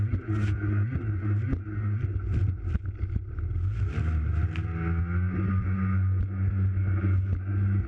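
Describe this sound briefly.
Racing jet ski engine heard from a camera on its hood, running hard at high revs; its pitch drops and climbs back up several times with the throttle. Short sharp hits of water and spray against the hull and camera come throughout.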